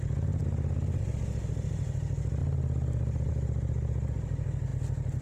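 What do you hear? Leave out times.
Yamaha MT-07's parallel-twin engine and exhaust running steadily while riding.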